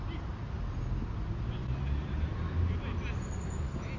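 Players shouting to each other across a football pitch, faint and distant, with a few short calls near the end, over a steady low rumble.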